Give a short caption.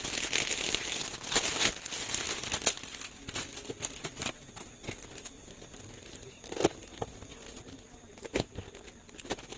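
Plastic bags and paper packing crinkling and rustling in the hands as a parcel is unwrapped, in irregular bursts.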